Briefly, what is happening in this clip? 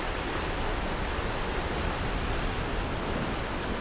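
Ocean swell washing and breaking against a rock ledge: a steady rush of surf with a few louder surges, and wind rumbling on the microphone.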